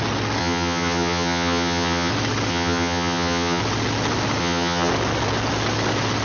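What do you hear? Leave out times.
1939 Waco biplane's engine droning steadily in flight.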